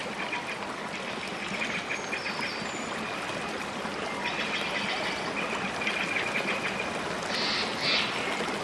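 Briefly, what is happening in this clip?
Tropical forest ambience: water trickling steadily.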